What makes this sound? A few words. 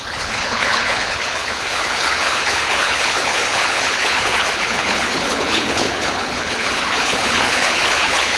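applause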